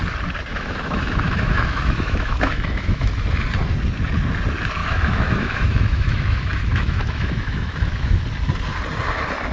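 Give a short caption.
Mountain bike rolling fast down a dirt singletrack: wind buffeting the microphone over a low tyre rumble, with frequent short knocks and rattles as the bike goes over bumps.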